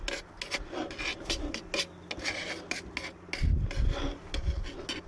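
Metal tongs scraping and clicking against a wooden plate while spaghetti is twirled and arranged, a quick run of short rasps and taps, with a few low bumps about three and a half seconds in.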